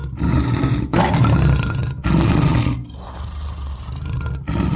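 Lion roaring: three loud, rough roars of about a second each in a row, then a quieter stretch and another roar starting near the end.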